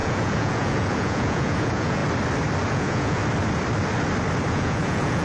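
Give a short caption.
Steady, loud rushing noise of rain and floodwater across a flooded road.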